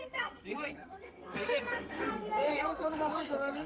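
Several people chattering and talking over one another.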